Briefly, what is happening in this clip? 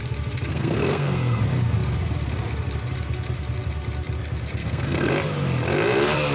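Honda Astrea Legenda's single-cylinder four-stroke engine with a newly fitted Supra X 125 carburettor, idling steadily while its air screw is being set.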